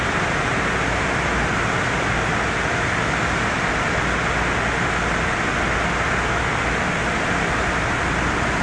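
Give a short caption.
Steady running noise of a tunnel car wash: water spraying onto a vehicle and cloth wrap brushes spinning against it, with a low machinery rumble underneath.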